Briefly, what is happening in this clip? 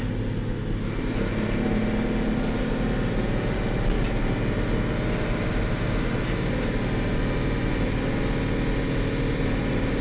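Isuzu LT133P bus engine running steadily, a loud drone whose pitch steps down and up a few times.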